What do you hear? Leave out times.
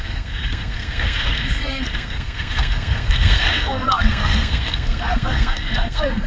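Wind buffeting the microphone over water rushing and splashing along a rowing shell.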